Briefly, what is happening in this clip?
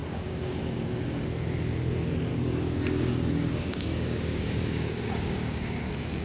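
A motor engine passing by.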